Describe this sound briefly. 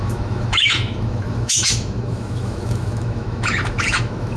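Budgerigars giving short, sharp chirps and squawks, one or two at a time.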